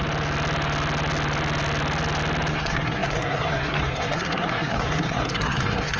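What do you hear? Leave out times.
Off-road vehicle engine running steadily at low speed, loud and distorted on the microphone.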